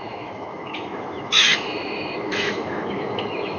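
Two short, harsh bird calls about a second apart, over fainter high chirping from other birds.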